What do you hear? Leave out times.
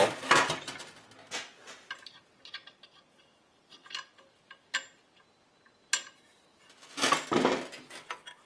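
Steel parts of a wrecker pulley head being handled and a nut on its pin turned with a combination wrench: irregular metal-on-metal clinks and clanks.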